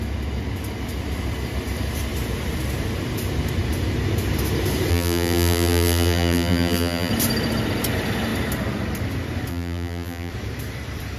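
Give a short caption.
State Railway of Thailand GEA-class diesel-electric locomotive 4537 pulling a passenger train in to the platform.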